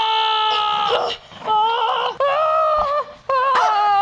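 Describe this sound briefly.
A person screaming loudly and shrilly.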